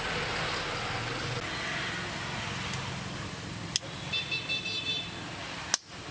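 A steady low engine-like rumble, with two sharp clicks about three and four seconds in as a lighter is struck to light a brazing torch. A brief high horn-like toot follows just after.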